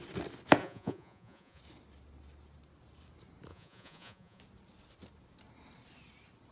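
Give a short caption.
Black cardstock gift box rustling, scraping and clicking as its flaps are folded and pressed closed by hand, in uneven bursts.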